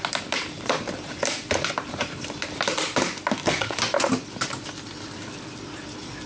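Clicking and rustling of a container of feeder crickets being handled while a cricket is picked out, a dense run of sharp clicks that stops about four and a half seconds in. A faint steady hum runs underneath.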